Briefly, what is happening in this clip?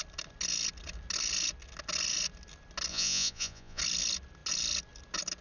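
Hand file rasping across the rim of a small brass clock wheel as its teeth are cut by hand.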